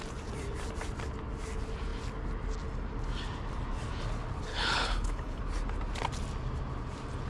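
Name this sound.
power tool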